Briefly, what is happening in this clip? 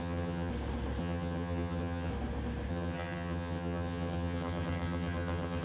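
Steady low hum and hiss of milking-parlor machinery, changing abruptly in pitch and level several times.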